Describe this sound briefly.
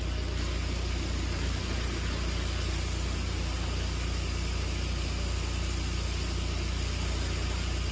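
Engine-driven high-pressure washer with a 22 HP Japanese engine and a 350 bar pump, running steadily under load, with the hiss of the high-pressure water jet over the engine's even hum.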